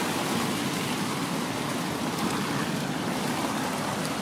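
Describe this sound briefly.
Steady, even hiss of wet night-street noise picked up by a phone microphone, with no break or sudden sound.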